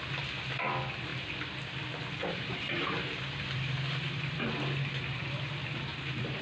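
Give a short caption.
Hot oil sizzling in a wok as pieces of fried chicken are lifted out with a wire skimmer and spatula. A few sharp metallic clinks of the utensils against the wok stand out.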